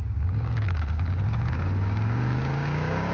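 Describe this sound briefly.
Porsche 914's swapped-in LS6 V8 heard from outside the moving car: running under steady load.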